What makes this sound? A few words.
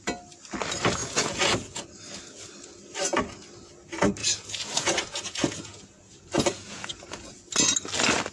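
metal tools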